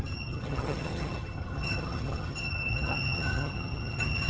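Tram wheels squealing on a curved stretch of track: a high, steady squeal that comes in short bursts at first and is then held for about two seconds in the second half, over a low rumble.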